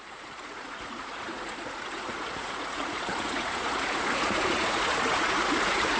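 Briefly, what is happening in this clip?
Steady rushing, splashing water, like a fountain or spillover running, added as the sound of the pool's water features.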